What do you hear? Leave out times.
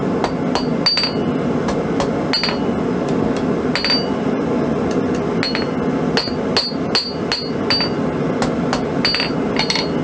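Hand hammer striking hot 1/4-inch round steel bar on an anvil, each blow with a short metallic ring.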